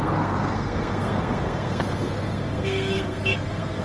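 Steady road traffic noise, with a vehicle horn tooting briefly, twice in quick succession, about three seconds in.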